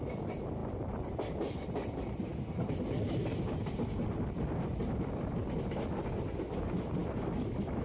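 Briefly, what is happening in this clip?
Passenger train running along the track, heard from an open coach doorway: a steady rumble of wheels on the rails.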